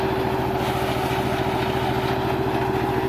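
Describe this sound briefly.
Small engine of a walk-behind mini harvester running steadily as it cuts standing crop, a constant droning engine note that holds at one pitch.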